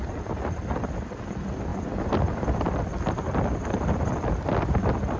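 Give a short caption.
Wind buffeting the microphone of an open MG TD roadster on the move, with crackling gusts over the low, steady note of its four-cylinder engine.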